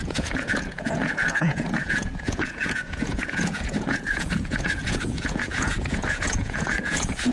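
Hurried footsteps thudding and splashing through shallow water and wet weed on a tidal sand flat, a quick, uneven run of footfalls.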